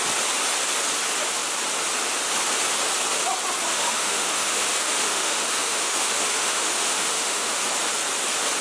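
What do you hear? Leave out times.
Waterfall pouring steadily into a rock pool: a constant rushing hiss of falling water.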